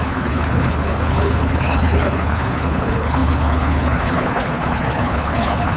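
Steady low rumble of distant road traffic, with a few faint bird chirps.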